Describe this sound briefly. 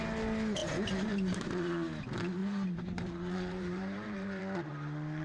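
Škoda Fabia Rally2 car's turbocharged four-cylinder engine at high revs on a rally stage.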